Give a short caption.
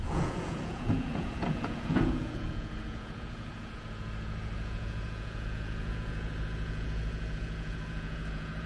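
JCB 86C-1 tracked excavator's diesel engine running while the boom, bucket and slew are worked.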